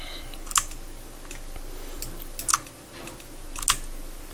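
Computer mouse clicking: a few sharp clicks, three of them loud and spaced one to two seconds apart, over a faint steady hum.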